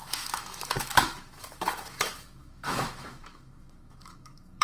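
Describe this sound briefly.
Hockey card packs and box packaging being torn open and handled.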